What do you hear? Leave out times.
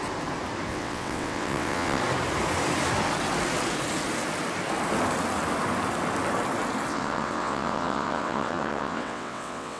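A car passing on a wet road.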